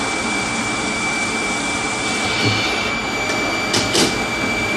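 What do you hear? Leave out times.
Microplate washer and dispenser system running its wash cycle: a steady pump hiss with a constant high whine, broken by several sharp clicks and a few short low hums.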